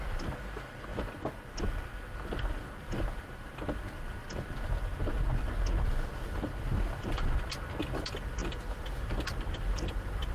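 Car driving, heard from inside the cabin: a steady low road and engine rumble with scattered light clicks and rattles, which get louder and more frequent from about five and a half seconds in.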